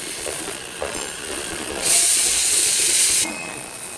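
Electric train at a station platform with a loud burst of hissing compressed air about two seconds in, lasting about a second and a half and cutting off suddenly, over steady platform and train noise.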